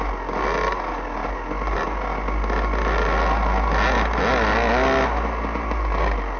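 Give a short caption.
Dirt bike engines revving hard and climbing and falling in pitch as the bikes ride off-road, heard from an onboard camera with heavy wind rumble on the microphone.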